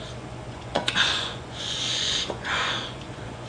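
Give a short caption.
A woman sniffing and drawing sharp, hissing breaths five or so times in a row, in reaction to the burn of very spicy chicken.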